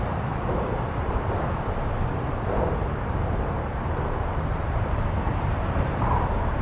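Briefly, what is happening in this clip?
Steady rumble of road traffic crossing the highway bridge overhead, heard from underneath the deck.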